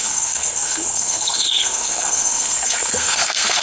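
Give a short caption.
Wetland ambience.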